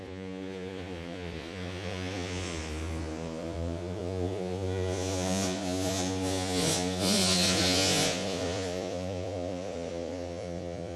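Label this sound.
car burnout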